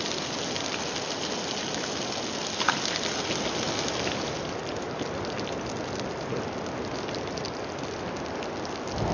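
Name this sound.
frying pan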